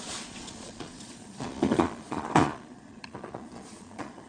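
Close-up knocks, rustles and clicks of someone moving in and handling things right by the microphone, loudest in a cluster of knocks about two seconds in, with a few single clicks after.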